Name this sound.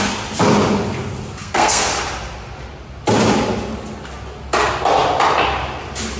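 thuds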